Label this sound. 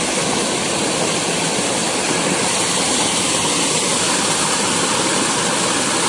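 river water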